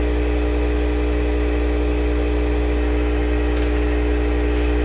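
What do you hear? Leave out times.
Steady hum of the shaker vibrating the silicone oil bath at 60 Hz, with a few faint ticks.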